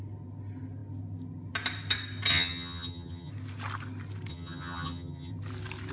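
Raw marinated chicken pieces being squished and mixed by a gloved hand with sauce in a stainless steel bowl, giving wet squelches and splats. A few sharp clinks come about one and a half to two and a half seconds in. A steady low hum runs underneath.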